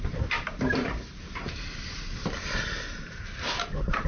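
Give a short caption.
Irregular clicks, knocks and clinks of coolant hoses and a powder-coated coolant pipe being handled and fitted in a car's engine bay.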